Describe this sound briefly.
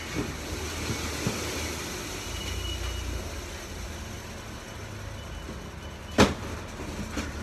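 Cardboard boxes being handled on a roller conveyor over a steady low rumble of warehouse noise, with a few sharp knocks as boxes are set down and pushed.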